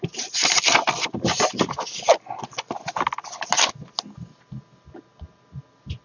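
Paper and cardboard rustling and scraping as a trading-card box and a paper envelope are handled, then a few soft taps and knocks.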